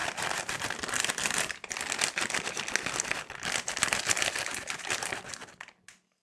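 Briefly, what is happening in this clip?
A glossy plastic bag of plaster of Paris crinkling and rustling as it is squeezed and shaken empty.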